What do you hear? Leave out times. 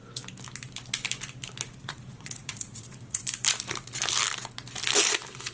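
Foil Pokémon trading-card booster pack being torn open and crinkled by hand, a run of quick sharp crackles.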